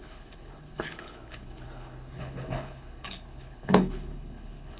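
A trading card slid into a rigid clear plastic top loader: faint plastic scrapes, rubs and small clicks of handling, with one louder knock about four seconds in.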